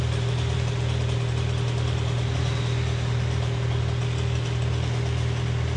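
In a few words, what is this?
engine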